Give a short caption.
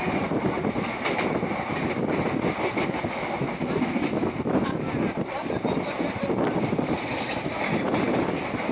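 Indian Railways passenger train running at speed: a loud, continuous rumble and rattle of coach wheels on the track, with irregular clicks over the rail joints.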